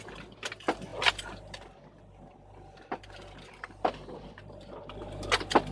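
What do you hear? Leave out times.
Footsteps on dry ground and leaves while walking uphill.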